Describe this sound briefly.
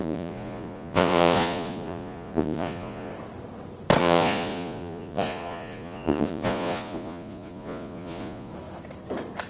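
Rifle shots on an open range.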